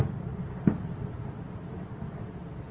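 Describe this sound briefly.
Distant fireworks going off: about a dozen sharp, dull bangs at irregular intervals, some in quick succession.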